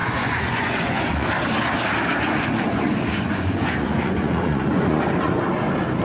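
A Blue Angels F/A-18 Hornet jet passing low overhead, its twin turbofan engines making loud, continuous jet noise. The sound is brightest and hissiest as the jet goes by, then shifts lower in pitch as it climbs away.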